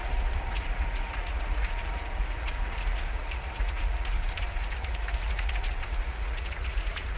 Valparaíso, Chile - Containers, Valparaiso Coast
Valparaíso Region, Chile